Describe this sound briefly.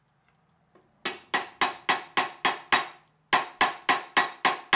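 A hammer striking a copper piece held over a steel stake, in quick runs of about seven ringing blows with short pauses between runs.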